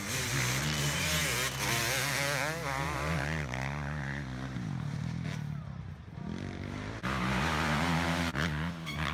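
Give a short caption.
Dirt bike engines revving hard as riders work through a rough trail section, the pitch rising and falling again and again with throttle changes.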